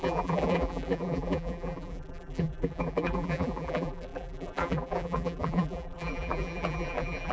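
Ceramic pestle crushing orange tablets in a ceramic mortar: irregular knocks of the pestle on the bowl mixed with gritty grinding and scraping as the tablets break down to powder.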